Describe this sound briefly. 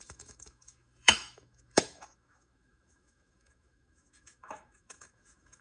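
Unboxing handling sounds.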